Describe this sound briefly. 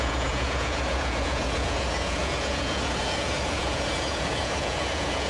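Union Pacific #1111, an EMD SD70ACe diesel locomotive, passing with a train of passenger cars: a steady low diesel engine hum under the rumble and clatter of wheels on the rails.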